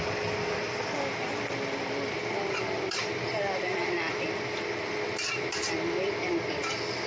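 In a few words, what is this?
stir-fry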